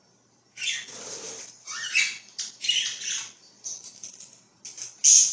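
Budgerigars chirping and chattering in short, irregular high calls, starting about half a second in, with the loudest chirp about five seconds in.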